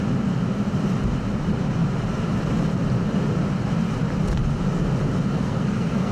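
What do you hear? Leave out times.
Typhoon wind buffeting the microphone in a steady low rumble, with surf breaking against a concrete tetrapod breakwater.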